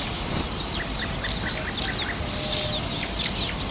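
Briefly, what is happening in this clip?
Several songbirds chirping and trilling over a steady outdoor hiss.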